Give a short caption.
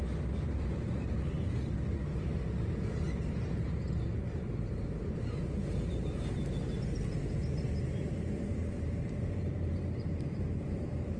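Steady low outdoor rumble.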